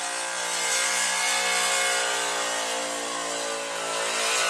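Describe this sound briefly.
Supercharged engine of a Holden panel van held at high revs in a smoking burnout, its rear tyres spinning.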